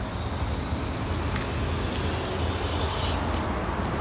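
Outdoor background noise: a steady low hum with a high buzz of insects that dies away about three seconds in, and a sharp click near the end.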